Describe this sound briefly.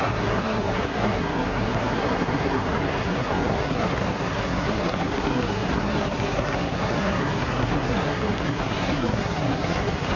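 Light aircraft's engine and propeller running steadily in flight, heard through heavy wind rush on an outside-mounted camera's microphone, with a faint steady tone underneath.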